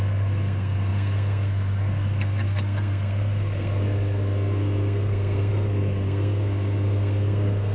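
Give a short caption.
Fendt 926 Vario tractor's six-cylinder diesel engine running steadily under load, heard as a deep, even drone inside the closed cab.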